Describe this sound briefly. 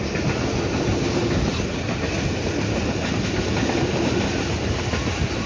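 Passenger train running steadily at speed, heard from inside a carriage at the window: the continuous rumble and rattle of the wheels on the track and the moving coaches.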